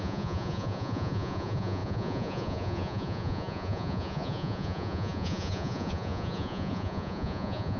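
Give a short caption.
Outdoor field ambience: a steady low rumble and hiss.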